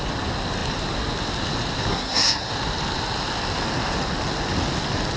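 Wind buffeting the microphone of a camera on a moving bicycle on wet road, a steady low rush with tyre and traffic noise under it. A short high hiss about two seconds in.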